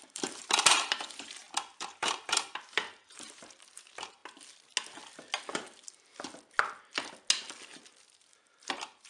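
A wooden spatula stirring cooked macaroni and chicken in the nonstick bowl of a Moulinex Cookeo multicooker. It scrapes and knocks irregularly against the bowl, with a quieter moment about seven and a half seconds in.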